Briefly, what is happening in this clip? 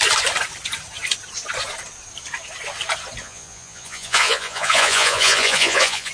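Hands splashing and scooping through shallow muddy water in irregular sloshes and splashes.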